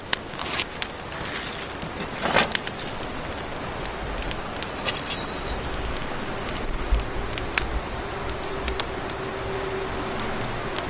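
Outdoor camp ambience: a steady rushing background with many sharp crackles and clicks scattered through it, and low rumbling bumps on the microphone around the middle.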